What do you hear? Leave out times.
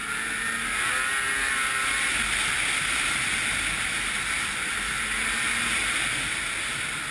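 Ski-Doo 800 snowmobile's two-stroke twin engine running under way with rushing wind, its pitch rising and falling with the throttle.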